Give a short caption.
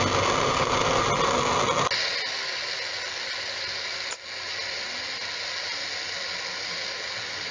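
Propane hand torch on a disposable propane cylinder burning with a steady hiss while it shrinks heat-shrink tubing over a battery cable lug.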